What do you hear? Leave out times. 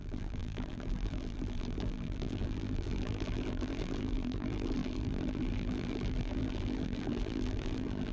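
Mountain bike descending leaf-covered dirt singletrack: wind rushing over the camera microphone, tyres rolling over leaves, dirt and roots, and the bike clattering over bumps.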